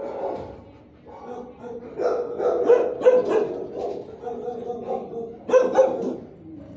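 Shelter dogs barking over and over from the kennels, in short bursts, the loudest bark about six and a half seconds in.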